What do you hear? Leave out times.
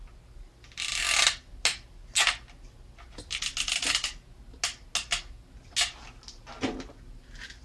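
Hand-work noises from hot-gluing a foam-board abutment piece: scattered clicks of the hot glue gun and short scrapes and rustles of the foam board being handled.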